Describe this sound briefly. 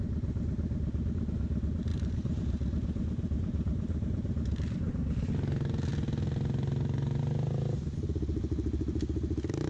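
Kawasaki KFX 700 sport quad's V-twin engine heard from on board, running hard and revving up and down as it climbs and drops over a dirt track.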